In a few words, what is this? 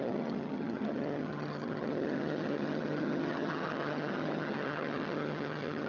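vehicle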